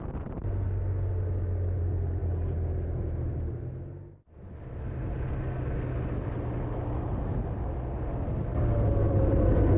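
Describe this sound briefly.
Japanese police patrol car siren sounding close behind a motorcycle, over engine and wind noise.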